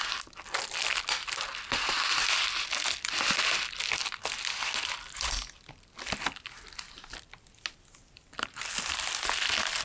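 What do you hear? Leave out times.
Plastic bubble mailer crinkling and crackling as it is handled, slit open along its edge with a blade and pulled apart.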